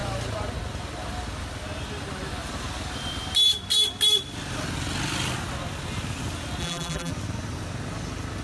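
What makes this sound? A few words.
traffic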